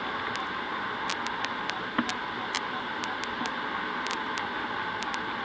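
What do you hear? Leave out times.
Steady rush of air over a PIK-20B sailplane, heard inside the closed cockpit in gliding flight, with irregular light ticks and clicks over it.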